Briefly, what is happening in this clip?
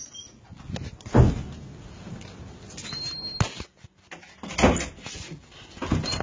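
A door knocking and banging as it is handled and shut, with the phone being jostled, giving about half a dozen irregular thumps and knocks.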